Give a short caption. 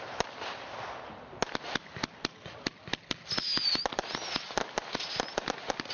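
Fireworks display: a rapid, continuous string of sharp bangs and pops from rising shells and aerial bursts.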